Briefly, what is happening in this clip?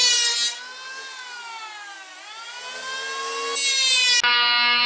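Electric hand planer running at full speed with a high motor whine, its blades cutting across thin stacked pine layers.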